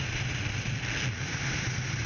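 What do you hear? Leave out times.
Freefall wind rushing over a helmet-mounted camera's microphone during a skydive: a loud, steady, unbroken rush with a low rumble beneath it.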